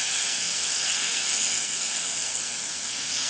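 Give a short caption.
Gravity-feed airbrush spraying paint, a steady hiss of air in long bursts.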